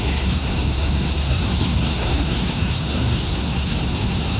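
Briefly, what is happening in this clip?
Steady outdoor ambience: a low rumble under a high, even insect drone, with no distinct events standing out.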